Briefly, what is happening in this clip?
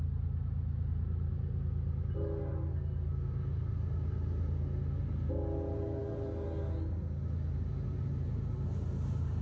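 Norfolk Southern diesel freight locomotive approaching with a steady low engine drone, sounding its air horn.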